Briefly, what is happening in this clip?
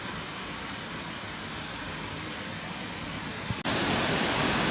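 Falling water rushing steadily.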